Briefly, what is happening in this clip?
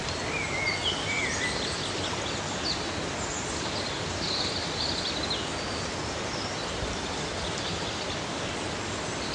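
Steady rush of a mountain stream.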